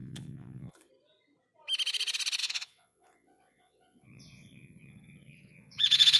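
Crescent-chested babbler (tepus pipi perak) giving two fast, rattling trills about a second long each: one about two seconds in, and a louder one about six seconds in.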